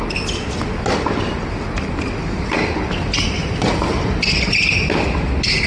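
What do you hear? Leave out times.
Tennis rally on an indoor hard court.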